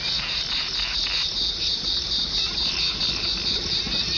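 A chorus of insects chirring: a steady high-pitched trill that pulses evenly without a break.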